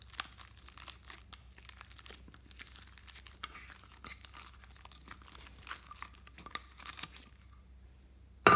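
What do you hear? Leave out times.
Foam-bead slime (floam) being pressed and kneaded by hand, with a steady irregular crackling of the beads.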